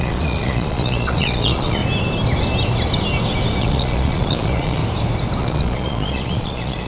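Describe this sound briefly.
Many small birds chirping and twittering over a steady low background rumble.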